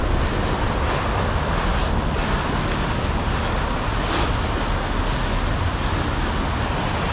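Steady rush of wind on an action camera's microphone with tyre rumble from a mountain bike rolling along, broken by a few faint clicks or rattles.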